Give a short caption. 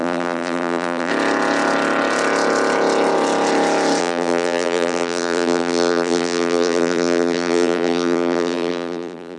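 Superboat Vee class race boat's engine running at high speed.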